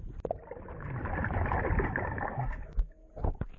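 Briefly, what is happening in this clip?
Swimming-pool water splashing and sloshing close to the microphone as a swimmer moves through it, in three long surges with quieter stretches between.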